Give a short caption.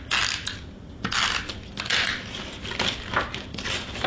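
Hand-held adhesive tape runner drawn along cardstock in a series of short strokes, each a brief dry, clicking rasp, about a dozen in all.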